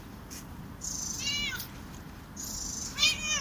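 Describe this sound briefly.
Korat cat meowing.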